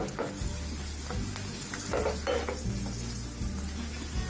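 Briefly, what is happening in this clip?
Dried bitter gourd slices deep-frying in hot mustard oil in a nonstick pan, sizzling.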